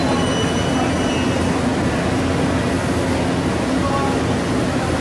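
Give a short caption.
E259 series Narita Express electric train creeping slowly into an underground platform for coupling, a steady low rumble echoing in the enclosed station.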